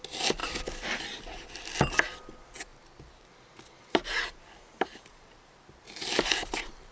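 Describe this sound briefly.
Chef's knife slicing a red onion on a bamboo cutting board.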